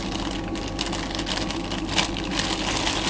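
Chicken breast being rolled around in dry breadcrumbs: soft, irregular crunching and scratching, with one sharper crackle about two seconds in, over a steady low hum.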